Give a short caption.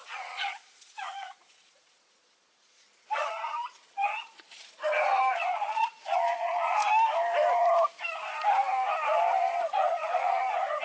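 Pack of young rabbit hounds baying on a rabbit's trail.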